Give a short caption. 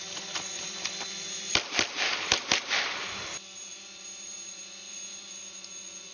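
Pistol shots fired in quick strings of several shots, with short pauses between strings.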